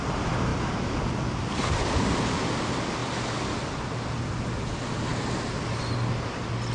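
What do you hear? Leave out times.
Small surf waves breaking and washing up a sandy beach, the rush of water swelling and easing in several surges.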